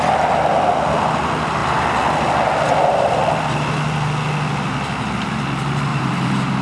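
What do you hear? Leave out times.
New Holland 8360 tractor's six-cylinder diesel engine running steadily under load while pulling a four-furrow reversible plough.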